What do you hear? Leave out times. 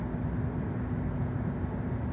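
Cabin noise inside an Airbus A380 taxiing: its Rolls-Royce Trent 900 engines running steadily at low taxi thrust under a constant hum with one steady low tone.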